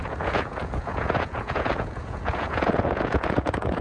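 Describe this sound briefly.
Wind buffeting the microphone in irregular gusts, over the low rumble of a moving vehicle on the road.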